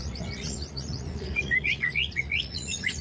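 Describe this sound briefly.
Caged songbirds singing hard, among them an oriental magpie-robin (kacer): rapid runs of chirps, whistles and fast trills that keep going without a break, over a steady low background hum.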